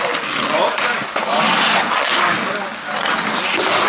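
Ice hockey skate blades scraping on rink ice: hissing scrapes at the start, about two seconds in and again near the end, with one sharp click of a stick on the puck about a second in.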